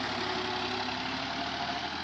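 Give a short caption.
Tractor's diesel engine running steadily under load while it drives a rotary tiller through wet paddy mud, growing slightly fainter as it moves away.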